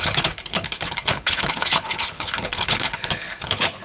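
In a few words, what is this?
cat flap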